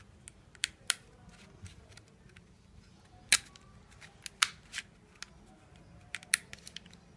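Irregular sharp plastic clicks and taps as a SIM card is pushed into the slot of an opened Huawei E5573 pocket Wi-Fi modem, the loudest about three and a half seconds in.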